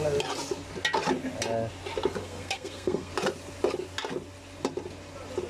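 Metal ladle stirring raw prawns with tomatoes and onions sizzling in oil in an aluminium pot, with frequent clinks and scrapes of the ladle against the pot over a steady sizzle.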